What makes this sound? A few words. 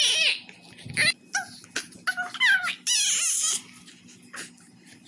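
baby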